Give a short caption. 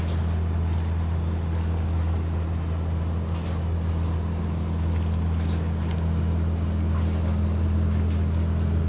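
Steady low drone of a large ferry's engines, with faint scattered ticks and chirps above it.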